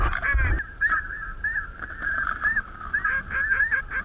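Snow goose calls: many short, high honks overlapping without a break, with a few low thumps in the first second.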